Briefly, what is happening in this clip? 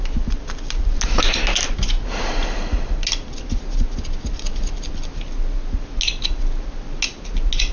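Plastic model kit parts and hobby tools being handled on a cutting mat.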